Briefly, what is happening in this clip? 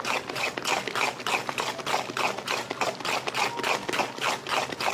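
Menbosha (bread-and-shrimp toast) deep-frying in hot oil, with dense, continuous crackling and popping.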